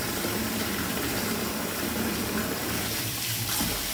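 Bath tap running steadily, its stream splashing into a partly filled bathtub.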